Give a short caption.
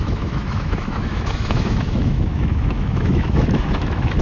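Wind buffeting the microphone over the steady rumble of mountain bike tyres rolling on a trail, with frequent small clicks and rattles from the bike.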